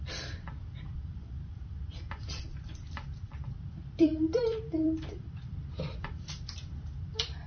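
Soft scattered rustles and taps of hands working icing piping bags and plastic candy packets over a steady low room hum, with a short hummed vocal sound from a person about four seconds in.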